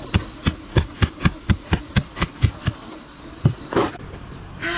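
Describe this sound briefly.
A wooden stick pounding soil to tamp it around a newly set wooden post.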